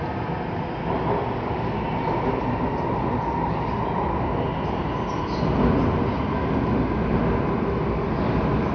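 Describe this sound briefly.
SMRT C830C Alstom Metropolitan metro train accelerating away from a station, heard from inside the carriage.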